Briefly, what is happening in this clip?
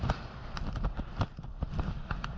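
Snowboard riding downhill: wind rumbling on the microphone, the board scraping over the snow, and many irregular sharp knocks as it rides over bumps.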